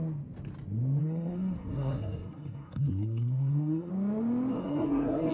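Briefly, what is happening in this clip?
Infiniti G35's 3.5-litre VQ V6 revving hard under full acceleration. Its pitch climbs in three rising pulls and drops between them.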